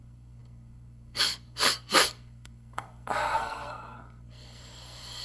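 A man snorting a bump of dry, fluffy snuff off the back of his hand up one nostril: three quick, sharp sniffs about one and a half seconds in, then a longer breath and a slow, steady breath near the end.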